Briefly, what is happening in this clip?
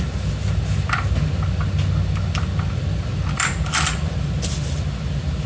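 Light metallic clicks and taps of sprocket bolts and mounting pieces being handled and started by hand.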